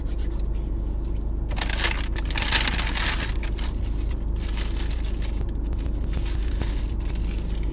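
Fingers rubbing and tapping on a smartphone's microphone, scraping and crackling in bursts about one and a half, four and a half and six and a half seconds in, over the steady low hum of a car cabin.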